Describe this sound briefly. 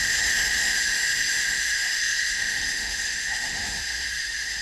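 Zipline trolley's pulley wheels running along the steel cable.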